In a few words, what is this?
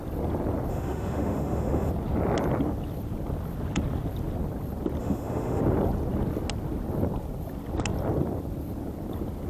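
boat engine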